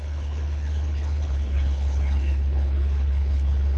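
A loud, steady low rumble that starts suddenly and holds throughout, with faint voices in the background.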